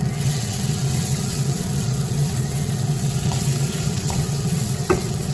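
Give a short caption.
Onion and spice masala sizzling in butter and oil in a pan while it is stirred, with a few light clicks from the spatula.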